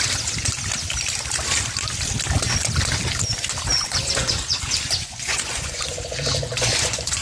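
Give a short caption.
Hands splashing and sloshing in shallow muddy water.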